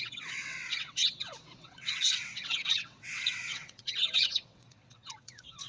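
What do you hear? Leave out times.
Budgerigars chattering.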